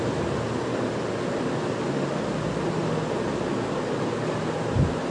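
Steady background hiss of room noise, with a short low thump about five seconds in.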